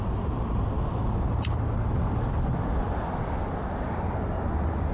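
Steady low outdoor rumble, with a single sharp click about one and a half seconds in.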